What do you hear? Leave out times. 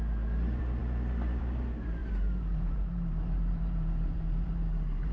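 Massey Ferguson 3690 tractor running, heard from inside the cab.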